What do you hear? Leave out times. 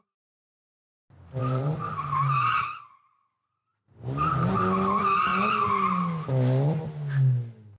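Car tyres squealing in three separate bursts.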